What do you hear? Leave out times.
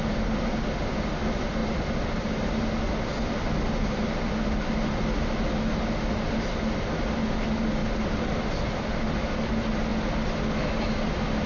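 Steady cabin drone of a cross-sea shuttle bus cruising: a low engine hum over constant road rumble, heard from inside the bus.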